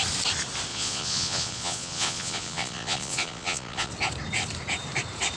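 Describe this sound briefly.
West Highland white terrier panting and snuffling with its nose in a hole it is digging after a mole.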